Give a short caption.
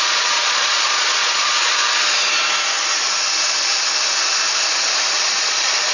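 A few light knocks.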